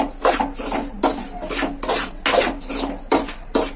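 A steel spoon scrapes and stirs dry semolina around an aluminium kadai in quick repeated strokes, a few a second, with a few sharper clacks of the spoon against the pan. The rava is being dry-roasted on a low flame.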